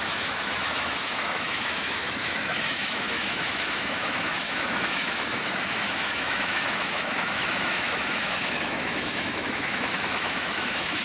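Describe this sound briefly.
Passenger express train passing close by at speed: carriage wheels clattering over the rail joints in a steady, loud rush.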